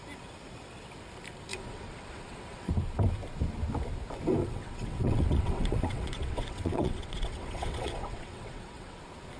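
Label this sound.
boat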